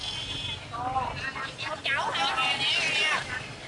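Street-market ambience: several voices talking at a distance over a steady low motorbike engine rumble.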